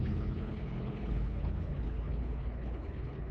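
A low, steady rumble with a hum, like a motor running.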